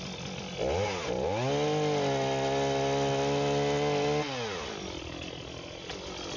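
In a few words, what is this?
chainsaw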